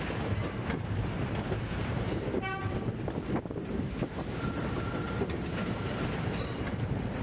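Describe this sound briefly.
New York City subway D train of R68-family cars rolling past the platform, a steady rumble with wheels clacking over rail joints.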